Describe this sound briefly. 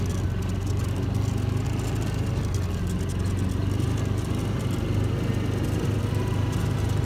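Yamaha Rhino side-by-side's engine running under way at a steady speed, its drone holding one pitch throughout.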